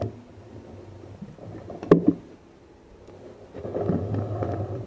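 Handling noise picked up by a rifle-mounted night-vision scope camera as the rifle is moved: a small click at the start, a sharp knock about two seconds in, then rumbling and rubbing near the end.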